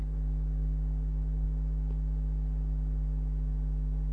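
Steady low electrical hum made of several fixed tones, running unchanged; two faint ticks, near the start and about two seconds in.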